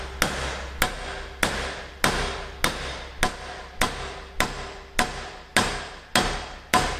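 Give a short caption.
A hammer steadily striking a steel drift, driving a kingpin bush into a Massey Ferguson 135's front stub-axle housing.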